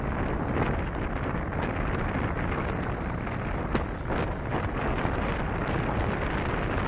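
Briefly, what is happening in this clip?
Steady, loud wind buffeting the microphone of a camera mounted on the outside of a moving car, with the car's road noise underneath.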